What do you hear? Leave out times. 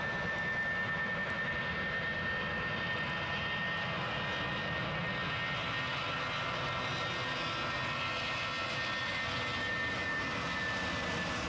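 Airbus A319 jet engines at takeoff power during the takeoff roll.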